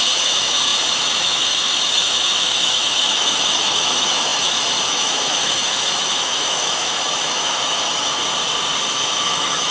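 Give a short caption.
Loaded CSX rock train's brakes in an emergency application.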